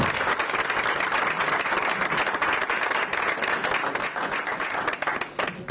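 Audience applauding: dense clapping that thins out and fades near the end.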